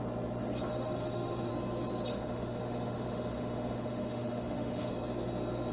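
K40 desktop CO2 laser framing a job with its GRBL controller: the head's stepper motors whine as it traces the outline, with a high steady tone that comes in about half a second in and again about four and a half seconds in, each lasting about a second and a half. Under it runs the steady hum of the machine's exhaust fan and air-assist pump.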